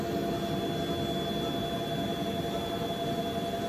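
Built-in electric air pump of an inflatable bounce house running steadily as it blows up the vinyl, an even rush of air with a constant whine.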